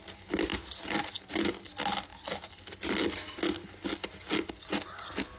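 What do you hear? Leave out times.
Hard clear ice crunched between the teeth close to the microphone.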